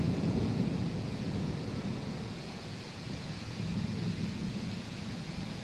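Thunder rumbling, loudest at the start and fading over a couple of seconds, then swelling again about three and a half seconds in, over a steady hiss of wind and rain.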